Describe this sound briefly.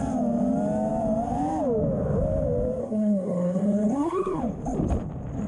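Brushless motors and propellers of an FPV freestyle quadcopter whining as the throttle is worked, the pitch gliding up and down.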